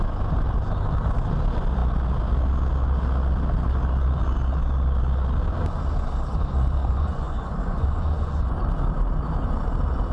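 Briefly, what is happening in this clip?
Steady road and engine noise inside a moving car, a constant low rumble with tyre hiss, picked up by a windshield-mounted dash camera's microphone.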